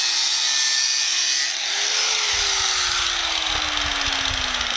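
Handheld angle grinder grinding a metal exhaust fitting: a steady, loud hiss of the disc on metal. The motor's hum rises briefly about two seconds in, then slowly drops in pitch.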